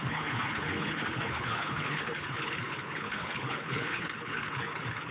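Loud, steady din of a fairground children's ride train and other ride machinery running, with no pauses.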